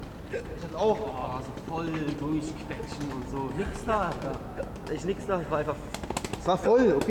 Berlin: Vermessungspunkt Maybachufer / Bürknerstraße - Klangvermessung Kreuzkölln ::: 24.06.2010 ::: 01:32
Berlin, Germany, 24 June 2010